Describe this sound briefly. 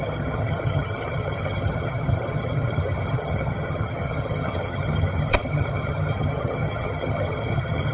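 A steady low mechanical hum.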